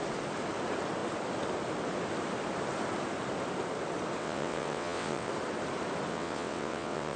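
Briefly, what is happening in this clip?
The Ursul, a mountain river, rushing past: a loud, steady wash of flowing water.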